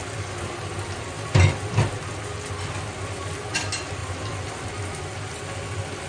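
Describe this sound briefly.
Pork, cabbage and beaten egg frying in a frying pan: a steady sizzle.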